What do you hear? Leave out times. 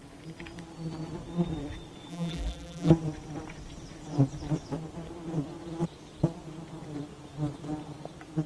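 Flying insects buzzing close by, a low hum that swells and fades as they circle, with scattered sharp clicks.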